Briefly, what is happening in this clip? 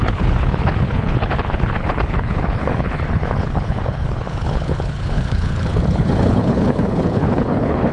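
Steady wind rush buffeting the microphone of a camera on a moving motorcycle, with the motorcycle's running and road noise underneath.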